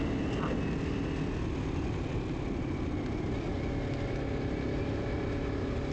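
Motorcycle riding at a steady cruising speed: an even engine hum under a constant rush of wind and road noise.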